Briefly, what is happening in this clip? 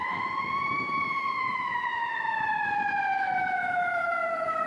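Fire engine siren, from a 2009 KME Predator pumper, sounding a slow wail: the pitch sweeps down, climbs back in two long rises.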